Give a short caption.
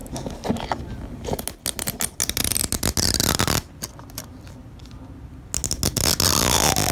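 Glittery plastic wrapper of a Mini Brands capsule ball being torn and peeled off, crinkling and crackling. It comes in two short bursts.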